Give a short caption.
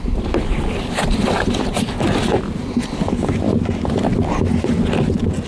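Irregular knocks, rustles and creaks of gear being handled in an inflatable PVC boat: a strap and the oar shifting and bumping against the boat.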